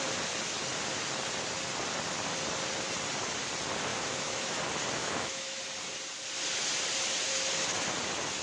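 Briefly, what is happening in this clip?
Electric disinfectant fogger running steadily, its blower hissing as it sprays a mist, with a faint steady motor whine underneath.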